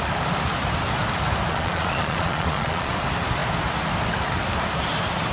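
Steady rushing of a shallow river running over rocks.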